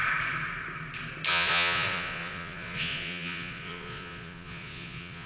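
Volleyball thuds echoing in a large gym hall: one sharp knock about a second in that rings out slowly, and a softer one about two and a half seconds in, over a steady low hum.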